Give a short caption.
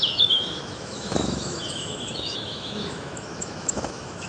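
Songbirds singing and calling in woodland.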